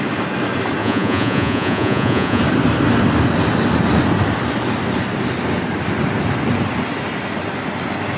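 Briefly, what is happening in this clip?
Diesel freight locomotive's air horn, several notes sounding together.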